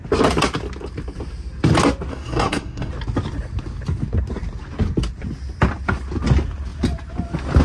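Footsteps crunching and cracking through debris and rotten wooden floorboards: irregular snaps and knocks, the loudest about half a second in and again about two seconds in.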